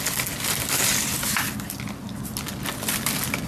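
Paper and plastic craft supplies crinkling and rustling as they are handled and set down, with scattered small ticks and taps.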